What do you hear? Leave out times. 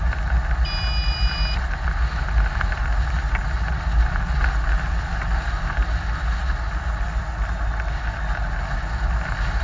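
Onboard road and wind rumble of a small eco-marathon car coasting with its motor switched off: a steady, low, noisy rumble of tyres and body with no motor note.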